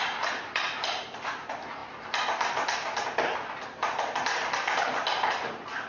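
A utensil stirring a thick flour-butter-and-milk sauce in a saucepan, scraping and knocking against the pan in quick repeated strokes, about three to four a second.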